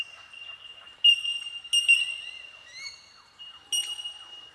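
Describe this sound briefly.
A colony of Bell Miners (bellbirds) giving their ringing, bell-like 'tink' calls. Many birds overlap into a windchime-like chorus over a steady high ring.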